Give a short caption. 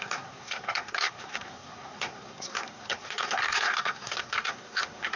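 Steel bolts, nuts and washers clinking and rattling as they are handled and fitted into painted steel power-hammer parts on a steel workbench: many short metallic knocks and clicks, irregular and closely spaced.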